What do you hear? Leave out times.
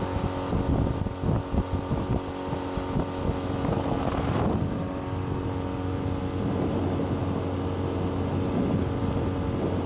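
A 15 hp Lehr propane four-stroke outboard running steadily at planing speed, pushing an inflatable dinghy at about 20 mph.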